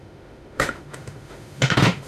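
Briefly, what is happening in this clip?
Cardboard packaging being opened by hand.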